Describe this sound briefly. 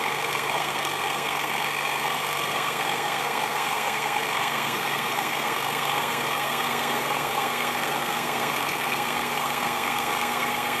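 Emco Compact 5 bench lathe running steadily, its spindle drive turning the work while the tool takes a slow, fine cut fed by a stepper motor.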